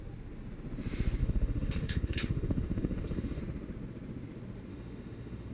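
Seagull Lighting Main St. ceiling fan running with a low, rapidly pulsing whoosh of air from the wood blades, louder about a second in. About two seconds in come two sharp clicks from the pull-chain switch as the schoolhouse-globe light kit is switched on.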